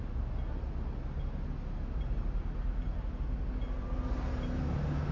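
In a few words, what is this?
street traffic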